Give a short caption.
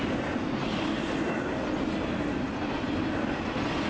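Double-stack container train's well cars rolling past at speed: a steady, loud noise of steel wheels on rail with faint repeated clicks of the wheels.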